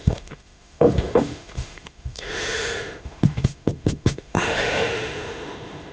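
A few light knocks, then a quick run of about five keyboard key clicks within a second, with audible breaths in between.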